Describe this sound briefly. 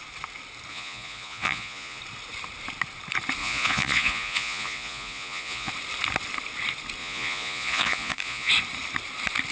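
Rushing river water around a whitewater kayak.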